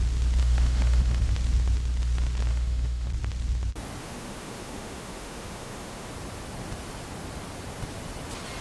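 Old-television static: a low hum with crackling for about four seconds, then a sudden switch to a steady, even hiss of white noise.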